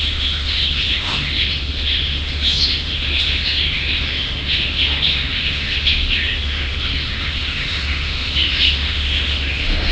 Birdsong, Traffic Sound, In the bridge below